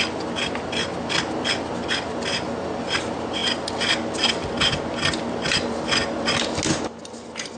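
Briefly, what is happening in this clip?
A pulley puller's forcing screw is being cranked by hand to press the crankshaft out of a DLE 55 two-stroke engine's aluminium crankcase.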